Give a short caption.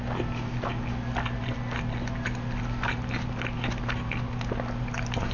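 A person chewing a mouthful of a Taco Bell chicken Quesalupa (cheese-filled fried chalupa shell) close to the microphone.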